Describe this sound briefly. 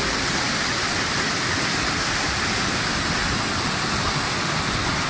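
Overflowing levada water rushing in white foam over rocks and across a flooded path: a steady rush of water.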